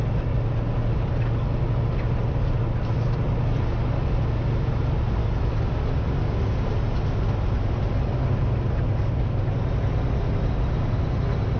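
Kenworth semi-truck's diesel engine running steadily at highway cruising speed, a constant low drone with road noise, heard from inside the cab.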